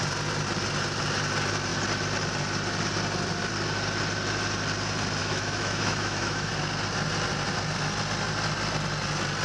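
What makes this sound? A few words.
tractor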